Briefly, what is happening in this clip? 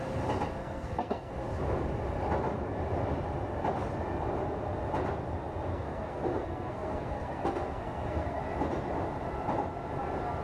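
Inside a 1200 series electric train running at speed: a steady rolling rumble with irregular sharp clacks of the wheels over rail joints.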